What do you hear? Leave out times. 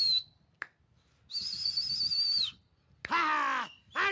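A person whistling loudly and repeatedly to a flock of flying pigeons: piercing whistles, some held and many sliding down in pitch, with a few short shouted calls in between. This is the calling a pigeon flyer uses to work his flock overhead.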